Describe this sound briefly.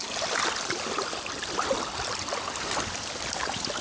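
Wind and small waves lapping on a reservoir shore, a steady rushing wash, with faint scattered handling noises.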